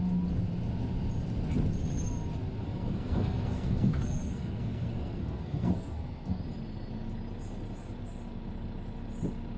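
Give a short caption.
Inside a Mercedes-Benz Citaro C2 K city bus on the move: its OM936 inline-six diesel and ZF automatic gearbox running under a steady drone, with small rattles and clicks from the cabin.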